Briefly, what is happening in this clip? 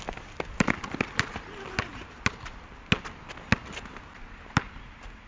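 Basketball bouncing on an outdoor hard court during one-on-one play, in a run of sharp, irregular bounces with shoe steps.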